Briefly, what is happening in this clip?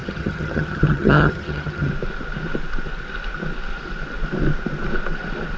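Water lapping and splashing against a stand-up paddleboard's hull, with wind on the microphone and occasional knocks.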